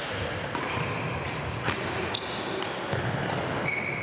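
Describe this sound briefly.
Badminton play in a large hall: a series of sharp racket strikes on the shuttlecock, mixed with short high squeaks of court shoes on the wooden floor, with faint voices in the background.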